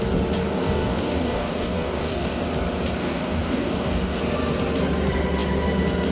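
Long-reach excavator's diesel engine running steadily, heard from inside the operator's cab: a constant low drone with a few faint held tones above it.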